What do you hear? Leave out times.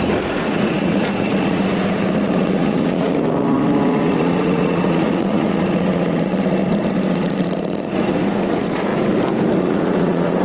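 Motorcycle engine running, its pitch rising and falling a few times as it revs.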